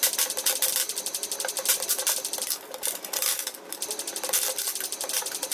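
Small toy figures rattling against a concrete floor: a dense, fast clicking with a steady hum underneath, thinning for a moment around two and a half seconds in.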